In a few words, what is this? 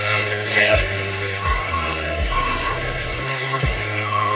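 backup alarm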